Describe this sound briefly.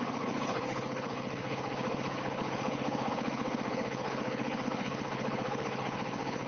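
Royal Enfield Bullet's single-cylinder four-stroke engine running steadily, its rear wheel spinning an alternator that is powering a floodlight.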